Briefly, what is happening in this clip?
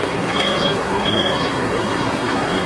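Distant harbour ambience.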